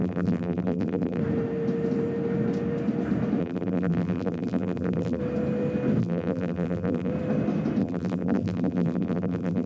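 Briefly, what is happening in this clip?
Inside a Tokyo Monorail car running between stations: a steady rumble from the rubber-tyred running gear on the track beam.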